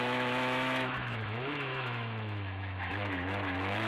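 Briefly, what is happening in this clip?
Renault Clio 1.8 16V's four-cylinder engine heard onboard at full track pace. It revs up through the gears, with long climbs in pitch, and drops sharply at each gear change or lift for a corner.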